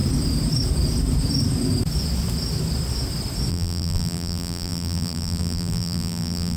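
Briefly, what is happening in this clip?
Insect chorus, like crickets: a steady, high, pulsing trill.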